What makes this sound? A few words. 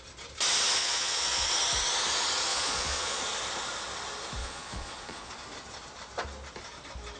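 hiss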